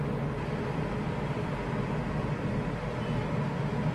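Steady low mechanical drone of machinery running aboard a boat, an even hum with no breaks.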